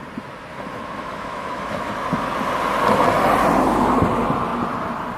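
Distant fireworks display: a rushing noise swells to a peak about halfway through and fades away, with a few faint thuds from the shells.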